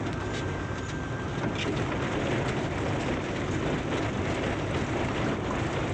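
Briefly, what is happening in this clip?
Suzuki Swift driven slowly over a rough gravel road, heard from inside the cabin: a steady rumble of tyres crunching over stones with the engine running underneath. No jingling rattle comes from the front suspension, the sign that the serviced front end and steering rack are now quiet.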